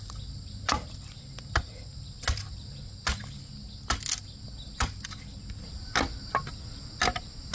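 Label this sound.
machete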